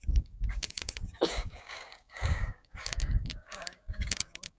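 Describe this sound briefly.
Irregular rustling bursts and sharp clicks of a bicycle ride: wind buffeting the microphone and the bike rattling over the road.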